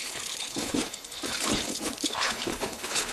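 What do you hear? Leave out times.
Fishing reel on an ice rod being handled and cranked: irregular mechanical clicking and ratcheting from the reel, with a few knocks.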